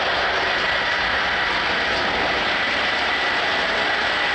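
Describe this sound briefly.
Antonov An-124's four turbofan engines running as the freighter moves on the runway.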